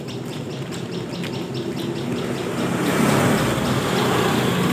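A bird chirping quickly and repeatedly, about four or five chirps a second, over a steady engine-like hum that grows louder about halfway through.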